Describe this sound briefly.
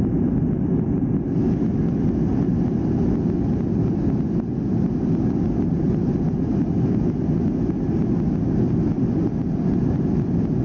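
Steady drone of a high-wing airliner's engines and airflow, heard inside the passenger cabin in flight.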